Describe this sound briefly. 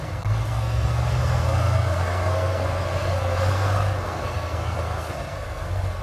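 Heavy diesel engine of working machinery running.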